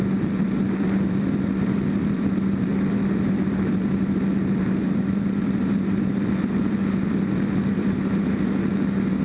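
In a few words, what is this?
model airplane motor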